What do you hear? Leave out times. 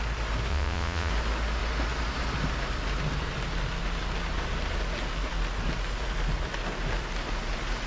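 A car driving through rain on an expressway: a steady hiss of rain and wet tyres over a deep, constant road rumble, with scattered low thumps.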